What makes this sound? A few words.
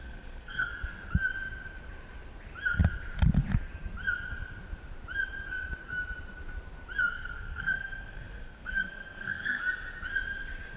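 whistle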